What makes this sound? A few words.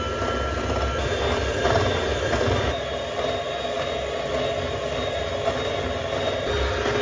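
vacuum cleaner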